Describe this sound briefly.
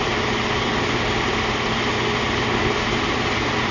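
Steady hum and hiss of a running film projector's motor and fan.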